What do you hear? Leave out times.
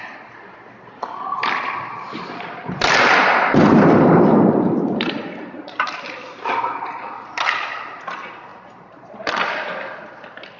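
Ice hockey goalie practice.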